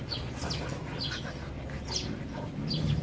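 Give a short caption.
Small birds chirping repeatedly.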